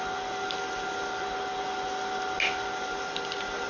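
A single sharp click about two and a half seconds in, as a sample vial is pushed into a tight slot of an LC-MS autosampler tray, over a steady hum of lab equipment.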